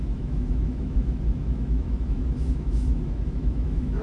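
Steady low rumble, with a short rising meow from a cat near the end.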